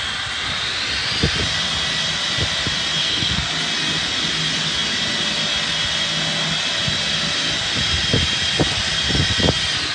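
Ryko SoftGloss Maxx 3 automatic car wash running, a loud steady high whine over a low hum; the whine steps up in pitch about a second in and drops back near the end, with occasional short thumps.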